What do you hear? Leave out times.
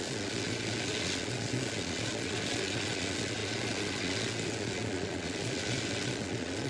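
A steady hum and hiss of kitchen noise throughout.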